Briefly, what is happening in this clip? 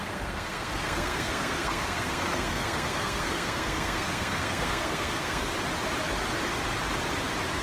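Shallow creek water rushing steadily over rock ledges and small cascades.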